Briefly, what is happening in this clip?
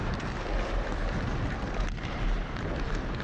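Wind noise rumbling on a skating hockey referee's body-camera microphone, over the hiss of skates on ice, with a few sharp clicks of sticks and puck.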